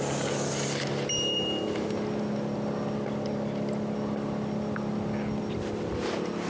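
Steady low mechanical hum in the background, with faint knocks and clicks of the camera being handled and moved, and one short high beep about a second in.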